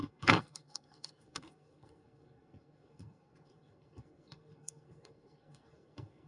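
Scattered small clicks and rustles of hands handling a small paper die-cut and its adhesive, with a few slightly louder clicks near the start and again near the end.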